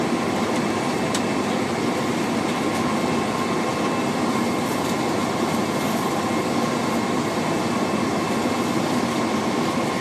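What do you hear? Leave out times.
Cabin noise inside a Boeing 747-436 taxiing, its Rolls-Royce RB211-524H engines at idle: a steady rushing hum with a constant whine, and a few faint clicks and rattles from the cabin.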